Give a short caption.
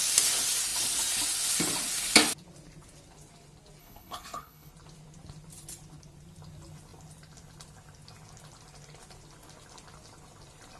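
Spiced masala with yogurt frying in a metal kadai, stirred and scraped with a metal spatula.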